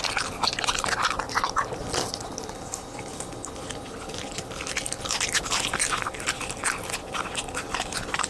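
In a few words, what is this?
dog chewing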